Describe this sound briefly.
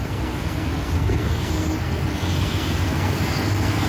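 City street traffic: car engines running and tyres on the road as vehicles pass, a steady low rumble.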